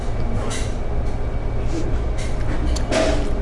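Steady low hum of a restaurant dining room, with a couple of short soft noises, one about half a second in and one near the end.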